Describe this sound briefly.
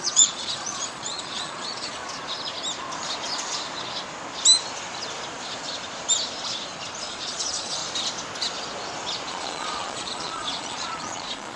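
Small songbirds chirping over steady background noise.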